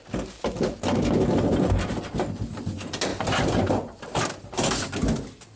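Plastic evaporator cover panel inside a side-by-side freezer being pulled up and out of the liner: a stretch of scraping and rubbing plastic, with two knocks, about one and a half seconds in and near the end.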